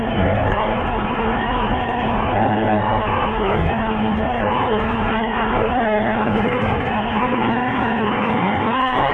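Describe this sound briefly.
Small boat engine running steadily.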